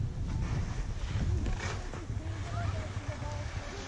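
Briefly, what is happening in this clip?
Wind noise rumbling on the microphone of a camera carried down a ski slope at speed.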